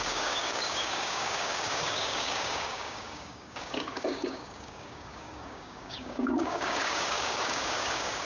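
Water pouring and splashing from a rope-handled bucket, in two long pours with a few light knocks of the bucket between them.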